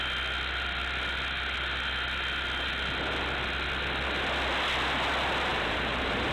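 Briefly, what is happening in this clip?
Electric motor and rotor of a Multiplex Funcopter RC helicopter, heard from its onboard camera: a steady high whine over a constant rushing noise.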